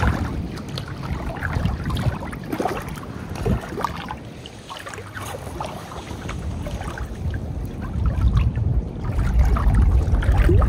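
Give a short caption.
Gentle lake water lapping and trickling at a rocky shore, with scattered faint clicks and knocks.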